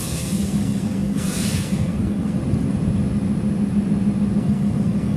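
Passenger train's air brakes releasing in two short hisses as the train starts to depart, followed by a steady low hum as it begins to roll.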